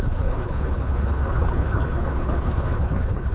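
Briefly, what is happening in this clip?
Volvo semi truck driving at a steady pace: a continuous low diesel engine drone mixed with road and tyre noise.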